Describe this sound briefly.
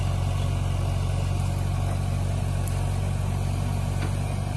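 Mahindra 575 DI tractor's four-cylinder diesel engine idling steadily, with a JCB backhoe loader's diesel running alongside as it loads soil into the tractor's trolley.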